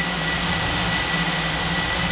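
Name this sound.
drone motors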